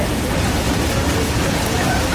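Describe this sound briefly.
Steady heavy rush of falling water: monsoon rain and waterfall spray pouring onto wet paving, with a low rumble underneath from a freight train rolling past.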